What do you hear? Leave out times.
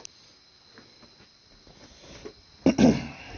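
Steady high insect trilling, like crickets, with faint scattered ticks.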